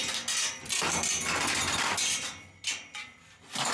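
Loud rattling and clattering with sharp knocks, like hard objects being handled and shaken. One long stretch is followed by a short burst about three seconds in and another near the end.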